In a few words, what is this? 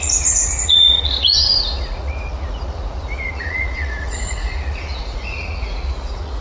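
bird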